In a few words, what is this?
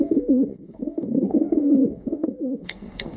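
pigeon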